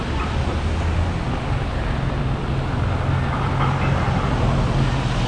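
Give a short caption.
Busy city street traffic: a steady low rumble of vehicle engines and road noise.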